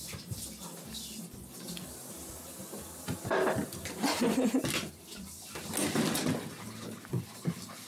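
Dishes and cutlery clattering and clinking, in a cluster of knocks from about three and a half to five seconds in and again at about six seconds.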